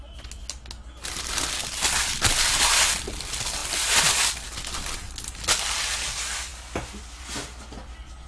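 Foil wrappers of 2016-17 Upper Deck SP Authentic hockey card packs being crumpled in the hands: a dense crinkling for several seconds that tails off near the end.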